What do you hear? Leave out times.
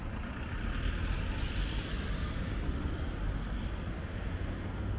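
Road traffic on a busy town street: cars driving past close by over a steady low rumble.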